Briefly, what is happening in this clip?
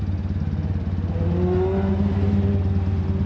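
Triumph motorcycle engine idling steadily.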